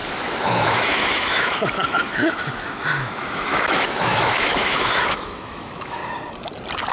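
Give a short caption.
Sea surf breaking and washing around a person standing waist-deep in the waves, in uneven surges.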